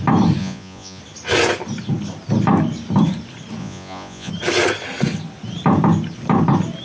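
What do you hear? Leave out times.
Close-up sounds of a man eating watered rice by hand, with hens clucking. Bursts of chewing and lip-smacking come in quick succession through most of the stretch.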